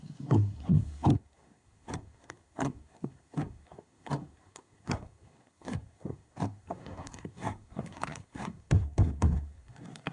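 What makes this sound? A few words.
slime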